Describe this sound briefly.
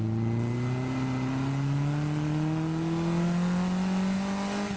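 Mazda MX-5-engined Seven-style race car's four-cylinder engine heard from the open cockpit, its note rising in pitch under acceleration and dropping on braking and downshifts several times. A steady rush of wind and wet-track spray noise lies underneath.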